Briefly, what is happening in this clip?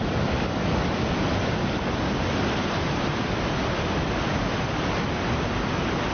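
River water pouring over a wide weir in a steady, loud rush of white water.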